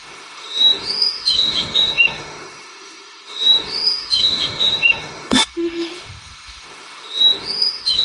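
Wooden drawer sliding in and out on its metal runners, three faint runs a few seconds apart, each with thin high squeaks.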